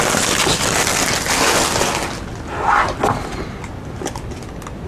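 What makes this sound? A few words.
packing paper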